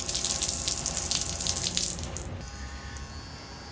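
Water running from a DIY PVC faucet fed by a 12-volt submersible pump, the stream hissing and splashing down. About two and a half seconds in the sound changes to a softer, duller splash.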